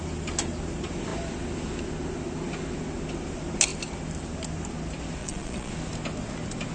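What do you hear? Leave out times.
A steady low engine hum, with scattered short metallic clinks and clanks of hand tools on metal.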